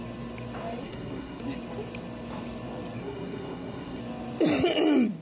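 Low dining-room background, then near the end a short, loud vocal burst from a person, well under a second long, with a bending pitch.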